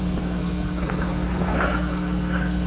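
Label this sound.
fishing reel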